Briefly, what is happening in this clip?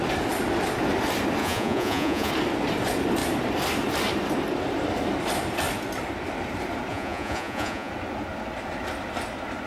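BR Class 45 'Peak' diesel locomotive's Sulzer twin-bank 12-cylinder engine running under power as it hauls a train away.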